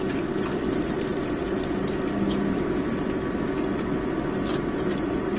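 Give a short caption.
Hot oil sizzling in a wok around a frying fish steak.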